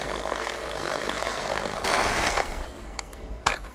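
Electric hand mixer running with its beaters in a thick chocolate-hazelnut batter. It gets briefly louder, then stops about three seconds in, and a couple of sharp clicks follow.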